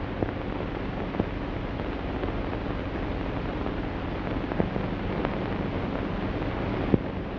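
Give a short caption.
Steady hiss with scattered clicks and crackles, slowly growing louder: surface noise of a worn 1929 optical film soundtrack.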